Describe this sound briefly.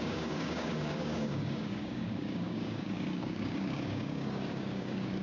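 Small engine of a ride-on mini Jeep running steadily as it drives along.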